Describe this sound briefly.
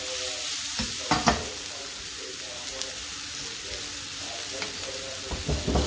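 Sliced onions sizzling steadily in a frying pan on a gas burner.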